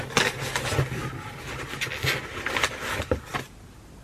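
Paper and cardboard packaging rustling and crinkling, with irregular small knocks and crackles, as items are lifted out of an opened cardboard parcel.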